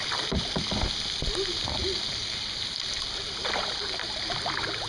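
Kayak paddling: water sloshing and dripping off the paddle, with three sharp knocks in the first second and a half. Faint distant talk from a radio broadcasting a baseball game sits underneath.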